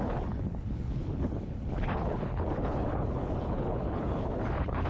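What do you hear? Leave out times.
Strong wind buffeting the microphone.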